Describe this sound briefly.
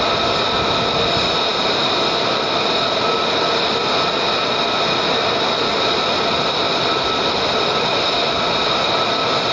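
Steady, high-pitched whine of an F-35A Lightning II's jet engine as the fighter taxis.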